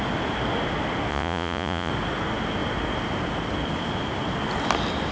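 Steady faint background hiss with a thin, constant high-pitched whine running under it, and one faint click about four and a half seconds in.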